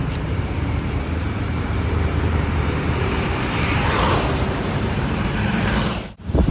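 Steady low vehicle and road-traffic rumble with wind on the microphone; a rushing noise swells and fades about halfway through. The sound cuts out abruptly near the end and is followed by a short thump.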